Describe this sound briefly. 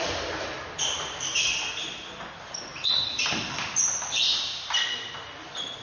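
Table tennis rally.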